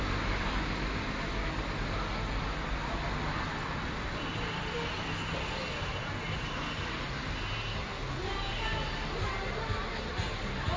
North Sichuan Road, Shanghai - on the road
Walking on the road, After driving an ambulance warning sound, Traffic Sound, Store noisy sound, Binaural recording, Zoom H6+ Soundman OKM II
Shanghai, China, 23 November 2013